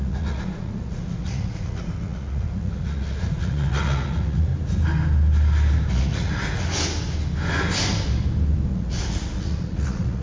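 A man breathing heavily, with several quiet uneven breaths and sniffs from about three and a half seconds in, over a low steady hum.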